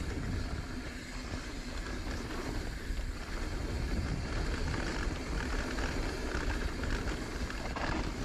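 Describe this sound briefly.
Mountain bike riding fast down a dirt downhill trail: wind buffeting the action camera's microphone, with tyre roar and the bike clattering over rough ground in many short knocks.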